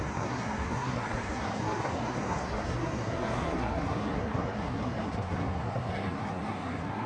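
Steady city street traffic noise: a continuous even rush of passing road vehicles, with no single event standing out.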